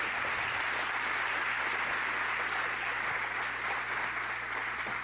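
Audience applauding steadily, beginning to die away near the end.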